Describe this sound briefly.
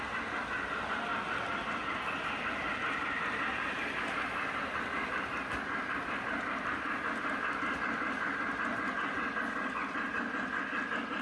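Long model freight train running past on metal track, its wheels rolling steadily over the rails.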